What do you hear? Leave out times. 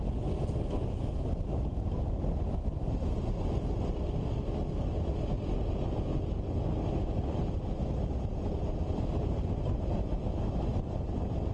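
Steady rush of wind and driving noise from a moving vehicle on a wet road, a deep unbroken rumble with a faint engine hum underneath.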